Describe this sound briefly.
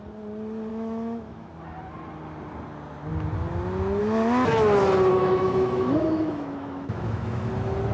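2022 Porsche 911 GT3 (992) with its naturally aspirated 4.0-litre flat-six at high revs: revving hard through the gears.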